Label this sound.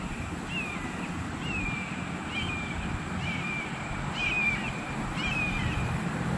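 bird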